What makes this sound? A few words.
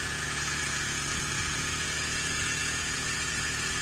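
motorized bicycle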